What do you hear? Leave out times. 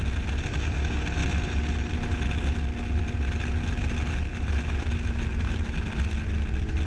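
Lotus Elise engine under load on track, heard from inside the open cockpit over a heavy low rumble of wind and road.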